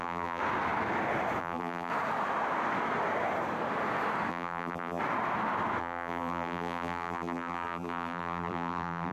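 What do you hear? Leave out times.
Road traffic on a bridge: a steady rushing of passing cars' tyres that swells and eases without a break.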